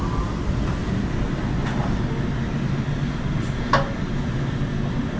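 Steady low rumble of background room noise below decks, with a few faint footsteps and one short, sharp click about three and a half seconds in.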